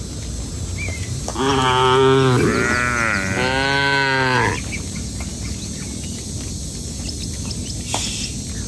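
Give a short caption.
Zebu-type cattle mooing.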